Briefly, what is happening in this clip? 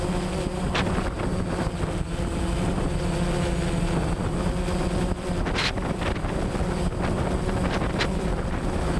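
Quadcopter drone's electric motors and propellers whirring steadily in flight, with wind noise on the microphone.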